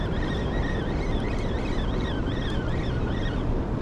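Spinning reel whirring as it is cranked to bring in a hooked fish, its whine rising and falling about twice a second with the turns of the handle. Under it runs the steady rush of fast water pouring through a dam's open spill gates.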